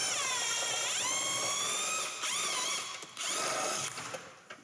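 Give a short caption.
Cordless drill driving a bolt through a tight-fitting 3D-printed polyurethane motor mount.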